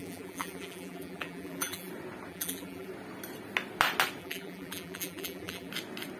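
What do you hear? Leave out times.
Stone pestle and metal spoon knocking and scraping in a clay mortar while mixing peanut sambal: irregular sharp taps.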